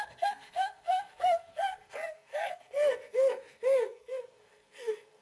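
A girl's high-pitched squealing laugh, the 'zebra laugh': a rapid string of short 'ee-ee-ee' squeals, about three a second, that thins out and stops near the end.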